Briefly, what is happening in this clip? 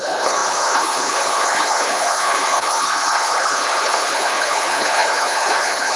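Handheld hair blow dryer running on high heat and high airflow: a steady rush of air with a faint motor whine.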